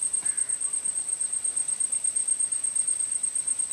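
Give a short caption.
An insect trilling steadily on one high pitch, pulsing rapidly and evenly.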